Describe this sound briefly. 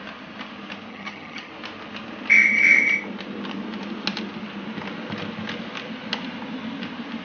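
Model railway train running along the track, with a steady low running hum and scattered light clicks.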